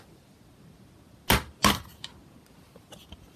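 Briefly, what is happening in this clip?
Plastic DVD keep case handled and snapped open: a few faint clicks.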